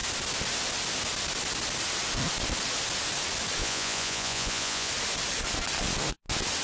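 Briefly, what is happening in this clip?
Loud, steady static hiss filling the audio track.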